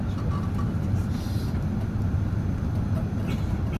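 Steady low rumble of engine and airflow noise inside an Air France Airbus A380's cabin. It cuts out for an instant near the end.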